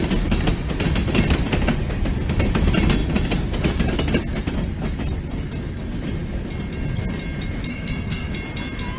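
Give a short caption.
Covered hopper cars of a freight train rolling past.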